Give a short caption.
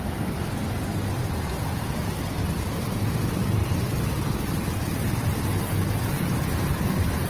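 Steady rushing outdoor noise of splashing fountain water and street traffic, with low rumble from the moving camera.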